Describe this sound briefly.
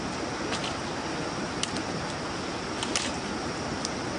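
Wood campfire crackling: scattered sharp pops at irregular intervals over a steady hiss.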